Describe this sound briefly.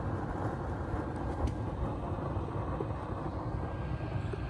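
Homemade used-oil burner running: its electric blower and swirling flame make a steady rushing noise with no change in pace.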